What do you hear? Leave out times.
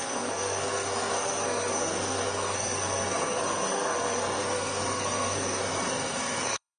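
Milling machine spindle running with an end mill taking passes across a steel block, a steady whine made of several held tones.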